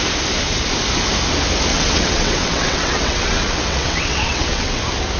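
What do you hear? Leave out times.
Steady rushing wash of small waves breaking on a sandy beach.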